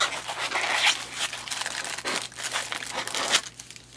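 Tissue paper crinkling and styrofoam packing scraping as a figurine is pulled out of its foam insert, with many small crackles; it dies down near the end.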